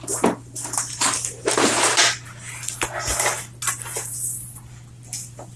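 A large art-set case of crayons, coloured pencils and markers being handled and opened on a table: a string of irregular clicks, knocks and rattles from its clasp, lid and contents, the sharpest about two seconds in.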